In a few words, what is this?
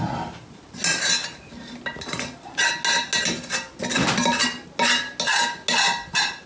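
spoon scraping pot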